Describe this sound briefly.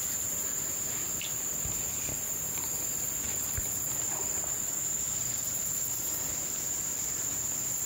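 A steady, high-pitched drone of insects that does not break, with a few faint clicks and rustles now and then.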